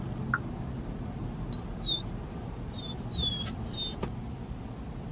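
Small dog left alone in a parked car whining: a few short, high-pitched whimpers from about one and a half seconds in, over a low steady hum.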